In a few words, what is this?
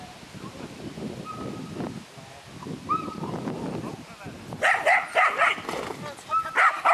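dog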